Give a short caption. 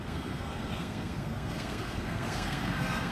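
Busy city road traffic: auto-rickshaws, buses and motorbikes running in a steady mass, with a few short horn toots.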